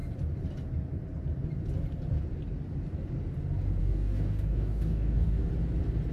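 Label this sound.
vehicle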